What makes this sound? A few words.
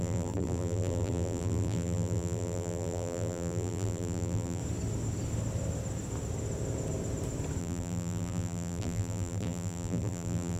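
insects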